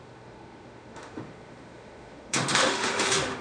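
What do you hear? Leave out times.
A metal baking sheet sliding and scraping onto a wire oven rack.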